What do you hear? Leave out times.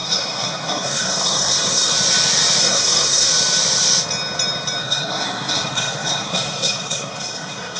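The diesel prime movers of a GE 44-ton diesel-electric locomotive running with a steady pulsing beat as it moves slowly out of its shed.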